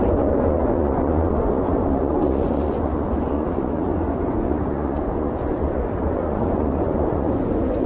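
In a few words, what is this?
jet airliner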